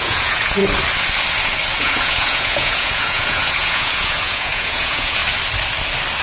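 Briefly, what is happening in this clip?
Diced raw chicken frying in hot oil with garlic and cumin seeds in a wok: a steady sizzle, with faint scrapes now and then as a wooden spatula stirs the pieces.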